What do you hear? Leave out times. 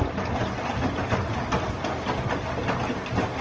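Siemens iQ700 front-loading washing machine on a high-water-level rinse: the drum turns and the laundry sloshes and splashes through the water, with many irregular splashes over a low steady hum.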